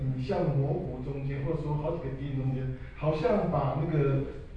TAIPEI FINE ARTS MUSEUM - artist talk
Ground floor of the museum's library, French photographer Antoine DAgata lectures, Museum curator to ask questions and share, Binaural recordings, Sony PCM D50 + Soundman OKM II
Taipei City, Taiwan, 2 November 2013